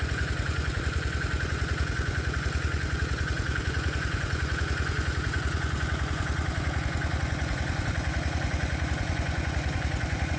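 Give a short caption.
Small engine running steadily with a rapid, even chugging beat, driving the water pump that is draining the pond.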